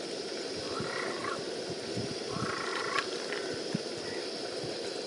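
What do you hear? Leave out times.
Steady low rushing of a portable gas stove burner under a simmering pot.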